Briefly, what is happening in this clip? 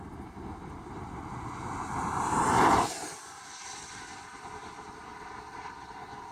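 Wind rumbling on the microphone.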